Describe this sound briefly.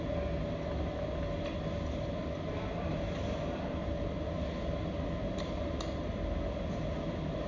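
A steady low rumbling hum with a faint held tone.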